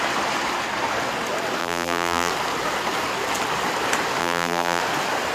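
Steady rushing of a river's current.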